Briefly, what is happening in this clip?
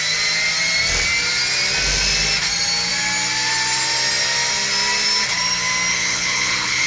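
Porsche 911 GT3 Cup car's flat-six engine heard from inside the cockpit at racing speed.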